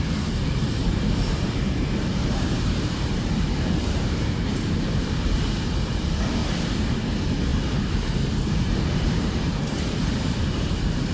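Freightliner bogie hopper wagons rolling past on the rails: a steady, unbroken low rumble of wheels and wagon bodies.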